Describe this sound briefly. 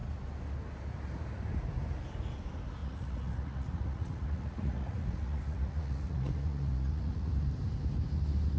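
Steady low rumble of street traffic passing by, mixed with wind buffeting the microphone.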